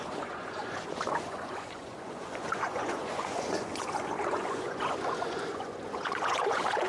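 Shallow river water sloshing and splashing as a person wades in and holds a barbel in the water to release it; the splashing grows busier and louder near the end.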